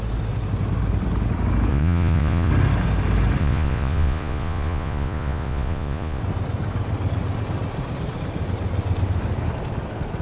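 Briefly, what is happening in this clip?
Motorcycle engines, a Harley-Davidson V-twin among them, running as the bikes ride past.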